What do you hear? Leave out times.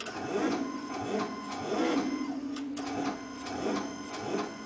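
Rexa electrohydraulic actuator running.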